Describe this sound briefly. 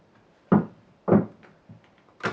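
A deck of Grand Jeu Lenormand cards shuffled by hand: a series of short, separate card slaps and rustles.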